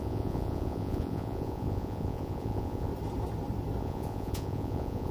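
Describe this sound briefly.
Hoover tumble dryer running a drying cycle: a steady hum from the drum and fan, with scattered light clicks.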